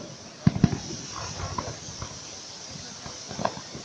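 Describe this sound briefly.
Fireworks display: a rapid, irregular series of sharp shell bursts and bangs with echoing tails.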